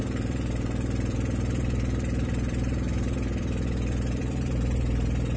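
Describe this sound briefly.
Boat's inboard engine running steadily at a constant speed, driving the boat along the river.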